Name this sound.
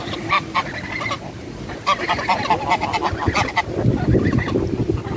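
goose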